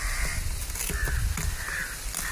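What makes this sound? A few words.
crow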